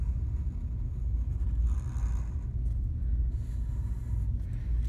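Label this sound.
marker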